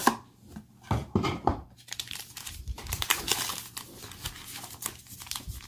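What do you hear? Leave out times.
Cardboard blaster box and foil card packs handled with scattered crinkles and clicks.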